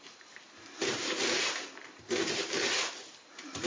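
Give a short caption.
Kitchen knife slicing down through an onion onto a cutting board, dicing it crosswise into cubes.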